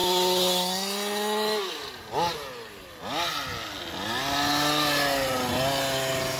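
King Motor X2 1/5-scale truck's 36cc two-stroke petrol engine running hard at high revs, then dropping off and being blipped twice between about one and a half and three and a half seconds in, before settling at a lower, steady speed.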